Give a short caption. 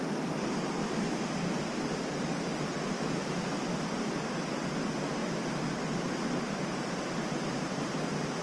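Steady rushing of a river over rocks and rapids.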